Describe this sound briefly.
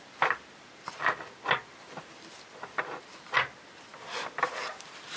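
Several sharp knocks and clicks.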